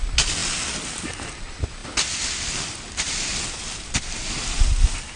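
Garden rake dragging through a pile of hot, water-doused biochar: a hissing, crackling sizzle that swells with each pull, with a few sharp clicks of charcoal chunks knocking together.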